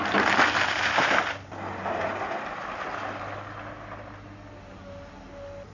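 Stones tipped from an excavator bucket into a deep trench: a loud rattling pour of rock for about a second and a half, then a smaller spill that trails off over the next two seconds.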